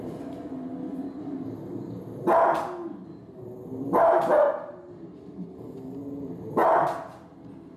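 Cavalier King Charles Spaniel barking at grizzly bears on the television: a single bark about two and a half seconds in, a quick double bark around four seconds, and another bark near seven seconds. Between the barks the TV's wildlife documentary soundtrack plays underneath.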